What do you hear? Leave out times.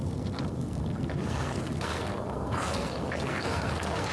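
Water lapping and lightly splashing against the side of a small boat, over a low steady rumble.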